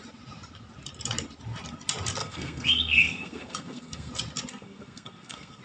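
A bird gives one short, high chirp that falls in pitch about two and a half seconds in, over scattered faint ticks and scuffs.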